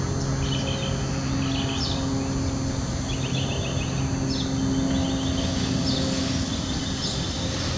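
Small birds calling: short trills of quick high notes repeating about once a second, with a few brief falling whistles. Under them runs a steady low engine-like hum, the loudest sound throughout.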